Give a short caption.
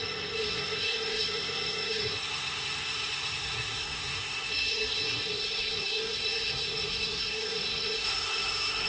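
Makita electric drill turning a priming shaft in a big-block Mopar engine's distributor hole, spinning the oil pump to push oil up to the rocker arms before the engine goes on the dyno. The drill motor runs at a steady pitch.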